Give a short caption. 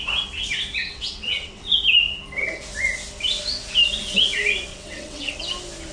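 Caged cang meratus songbird singing short high chirps and trills.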